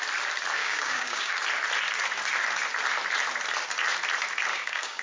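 Audience applauding: many hands clapping in a dense, steady patter that fades near the end.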